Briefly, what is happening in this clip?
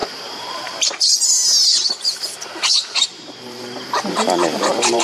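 Baby macaque giving shrill, high-pitched squealing cries in several bursts.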